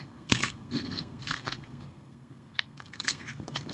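Scissors snipping through a sheet of duct tape: a few faint, short, uneven cuts.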